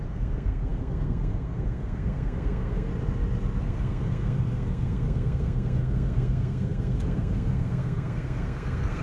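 Car engine pulling hard under acceleration, heard from inside a moving car's cabin, with a steady low rumble of road and wind noise.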